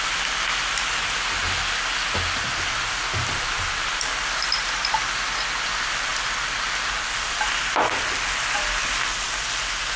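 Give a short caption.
Spring greens sizzling steadily as they wilt in a hot frying pan, with a few sharp taps as they are stirred with a wooden spatula.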